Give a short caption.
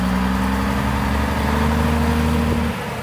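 A 1980 Scania LS 111 truck's 11-litre straight-six turbodiesel pulls away and accelerates.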